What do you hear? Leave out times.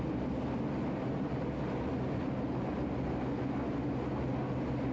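Search-and-rescue helicopter hovering close overhead during a winch hoist: a loud, steady rotor and engine drone.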